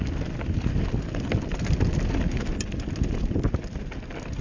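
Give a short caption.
Commencal Meta AM V4 enduro mountain bike descending a rocky trail: tyres crunching and clattering over loose stones and rock, with the bike rattling over the bumps.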